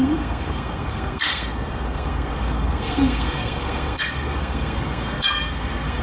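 Cutlery clinking against a plate three times, each a short ringing chink, over a steady low background hum.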